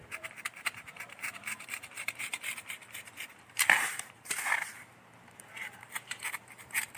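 Utility knife blade scoring and slicing through corrugated cardboard: a run of short scratchy ticks, with two louder rasping cuts a little past halfway.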